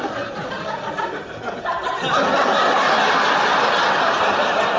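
Studio audience laughing. The laughter dies down about a second in, then swells up again about two seconds in and holds.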